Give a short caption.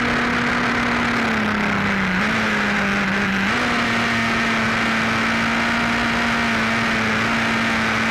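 Formula 4 race car engine running at high revs, heard from on board. The pitch stays level for long stretches and steps down at gear changes.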